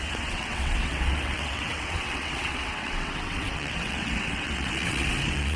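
Steady hiss of rain falling on a wet city street over a low rumble; a low hum comes in near the end.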